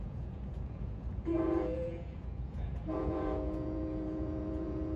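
Train horn heard from inside an Amtrak Pacific Surfliner coach, sounding a chord of several steady tones: a short blast about one and a half seconds in, then a long blast from about three seconds in that holds to the end. Under it is the steady low rumble of the train.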